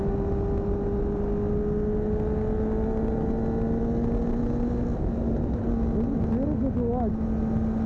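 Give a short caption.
Sport motorcycle's engine running at a steady cruising speed, its pitch drifting slowly up and down, under heavy wind rumble on the rider's camera microphone.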